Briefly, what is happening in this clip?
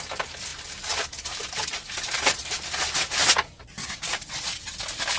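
A clear plastic bag crinkling and rustling as it is handled, with many small clicks.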